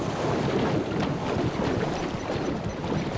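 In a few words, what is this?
splashing water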